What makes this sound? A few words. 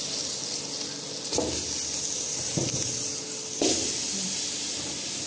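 frying food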